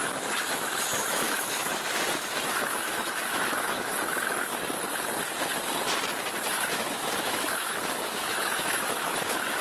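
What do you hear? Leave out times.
English Electric Class 37 diesel locomotive working a passenger train, its V12 engine running under power mixed with wheel and rail noise, heard from an open coach window.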